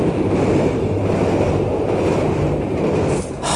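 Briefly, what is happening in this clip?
Steady noise of a train running along the track.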